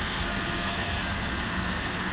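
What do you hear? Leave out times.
Small radio-controlled model airplane's electric motor and propeller whining in flight, the pitch stepping up and down several times as the throttle changes.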